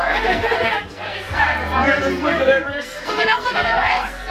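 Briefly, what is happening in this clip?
Several people talking over one another throughout: the chatter of a small crowd in a room.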